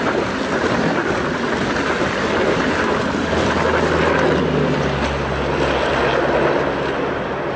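Rushing, rumbling wheel and air noise of a high-speed Strizh passenger train's Talgo coaches passing close by at speed. The last coach goes by about three and a half seconds in, and the noise slowly fades as the train moves away.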